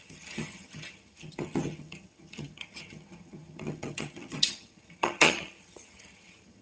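Scattered light knocks and clatter of kitchen items being handled on a tabletop, a few separate strokes with the loudest about five seconds in.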